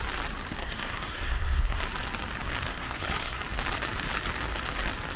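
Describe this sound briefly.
Steady rain pattering as a fine, even hiss of drops, over a low rumble.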